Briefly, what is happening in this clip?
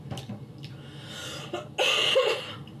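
A woman coughing, congested with a cold.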